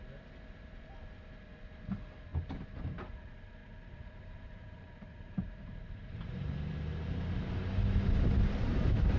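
Chevrolet Silverado pickup engine idling with a few light knocks, then revving up from about five and a half seconds in as the truck pulls forward. It grows louder into a rush of mud and water splashing against the truck near the end.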